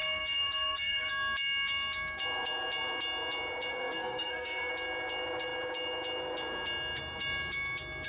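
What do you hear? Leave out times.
A Western-Cullen-Hayes mechanical crossing bell rings rapidly and steadily on the signal.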